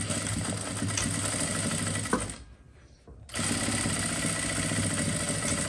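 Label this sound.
sewing machine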